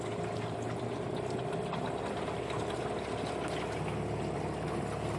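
The motor of a small flat-bottomed swamp boat running at a steady, even pitch as the boat travels along the water.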